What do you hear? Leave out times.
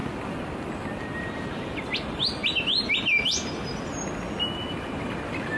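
Male golden whistler singing.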